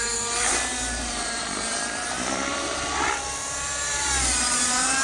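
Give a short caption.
Align T-Rex 600N nitro RC helicopter in flight.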